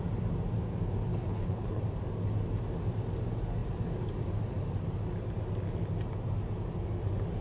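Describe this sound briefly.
Steady low rumble of a car driving through a road tunnel, heard from inside the cabin: engine and tyre noise on the roadway.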